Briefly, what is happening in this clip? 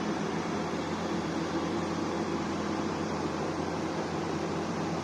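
Hitachi EX1200 hydraulic mining excavator running close by: a steady diesel engine drone with its hydraulics working the arm and bucket, growing slightly louder.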